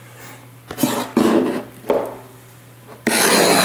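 A shrink-wrapped cardboard box of trading cards handled on a tabletop: a few sharp knocks and clicks, then a short rustling slide of about half a second near the end as the box is pulled forward.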